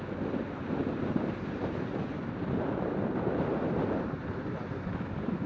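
Very loud wind noise on the microphone of a moving motorcycle: a steady rushing, with the bike's running and road noise underneath.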